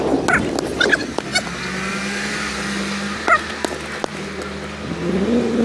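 A football being kicked several times in a passing drill, giving sharp thumps; the loudest come about three and a half and four seconds in.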